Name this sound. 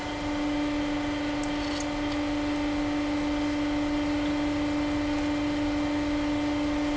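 hydraulic press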